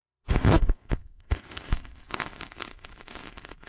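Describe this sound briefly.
Irregular crackling and popping.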